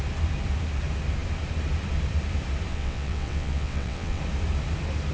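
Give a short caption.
Steady low rumble and hum inside a parked Airbus A320's cockpit, with faint steady tones above it and no change.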